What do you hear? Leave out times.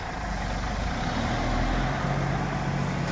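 Heavy diesel dump truck running with its bed raised while it dumps and spreads a load of gravel rock, with the rock sliding and rattling out of the bed.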